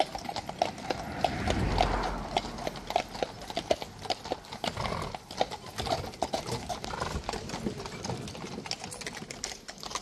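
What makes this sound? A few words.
horse hooves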